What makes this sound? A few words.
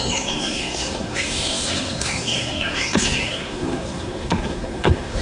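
outdoor ambience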